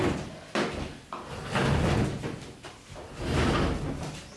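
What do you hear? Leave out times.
The metal cabinet of an Aqua Inverter 10 kg top-loading washing machine being rocked and dragged across a concrete floor.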